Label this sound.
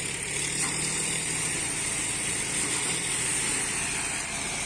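tractor engine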